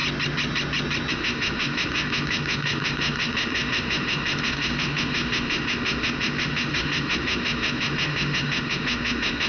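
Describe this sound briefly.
3D printing pen feeding clear PLA filament as it extrudes.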